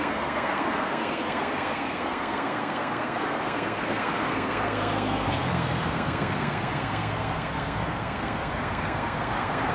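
Steady road traffic noise from a city street, with the low hum of passing vehicle engines, buses among them, swelling and fading about halfway through.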